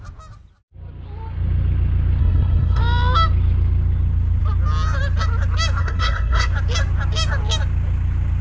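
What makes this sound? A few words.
goose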